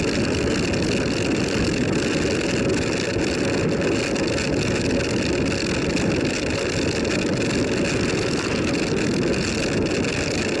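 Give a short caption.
Steady wind rush on the microphone with tyre and road noise from a bicycle being ridden at speed. The loud even noise hardly changes throughout.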